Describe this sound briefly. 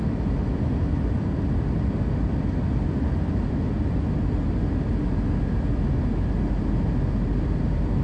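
Steady jet airliner cabin noise heard from a window seat beside the engine on final approach: an even low rumble of engine and airflow with a faint steady whine.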